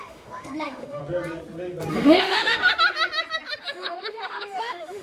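Several adult and child voices chattering, with a woman laughing, loudest about two seconds in.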